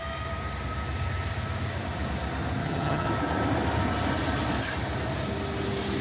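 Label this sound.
train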